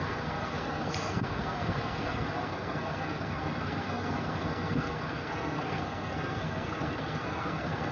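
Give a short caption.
Heavy diesel earthmoving machinery idling steadily.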